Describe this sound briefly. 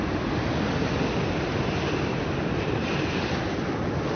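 Sea waves breaking just offshore and foamy surf washing up over a sandy beach, a steady rushing wash.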